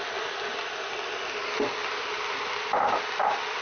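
Onion, pepper, celery, carrots and mushrooms sizzling steadily as they fry in the stainless steel inner pot of an Instant Pot, stirred with a silicone spatula. There is a light knock near the middle and two louder scraping stirs about three seconds in.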